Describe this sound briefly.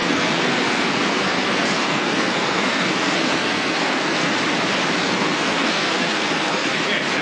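Heavy rain pouring down in a downpour heavy enough to flood the ground, heard as a loud, steady, even hiss of water.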